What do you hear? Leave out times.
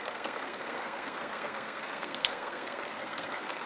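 Steady rain on window glass.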